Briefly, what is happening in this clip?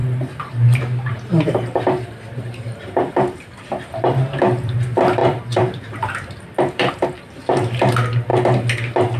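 A spoon stirring washed rice into thin, watery prawn gravy in an aluminium pot.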